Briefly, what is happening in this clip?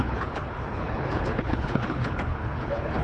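A 15-inch gauge miniature steam train runs past close by. Its carriage wheels clatter and click steadily over the rail joints.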